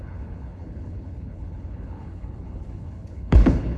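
An aerial firework shell bursts once with a loud boom about three and a half seconds in, then dies away within about half a second.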